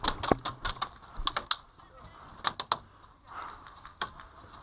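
Airsoft gunfire: scattered sharp clicks and pops, single and in quick pairs, several in the first two seconds, then sparser, with a quiet gap in the middle.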